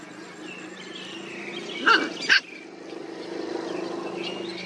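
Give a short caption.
Puppies growling and yapping as they play-fight.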